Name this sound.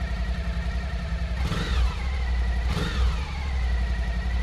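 motorcycle engine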